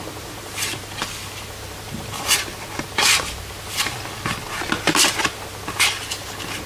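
Oracle cards being slid one over another by hand as a deck is leafed through: a series of short, faint paper swishes, roughly one a second, the strongest near the end.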